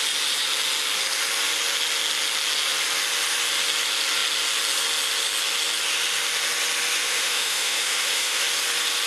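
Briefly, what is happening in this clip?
Angle grinder running steadily with a slightly wavering motor whine, its disc grinding and smoothing the edge of an aluminium knife blank.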